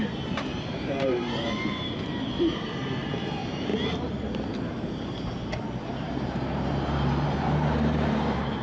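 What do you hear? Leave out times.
Outdoor street ambience of passersby's voices on a bridge walkway.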